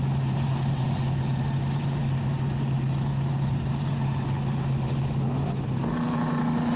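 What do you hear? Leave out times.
Vintage modified race cars' engines running at speed around a short oval, a loud steady drone.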